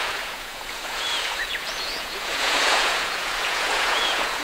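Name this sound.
sea waves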